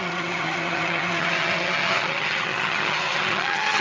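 Can-Am Maverick X3 side-by-side's turbocharged three-cylinder engine running at high revs with a steady pitch, with a louder rising-and-falling whine near the end.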